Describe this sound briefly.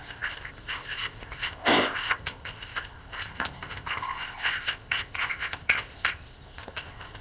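Irregular small metal scrapes, clicks and taps of a screwdriver worked against the rear shock's lower mounting point on a scooter's swingarm, cleaning it off.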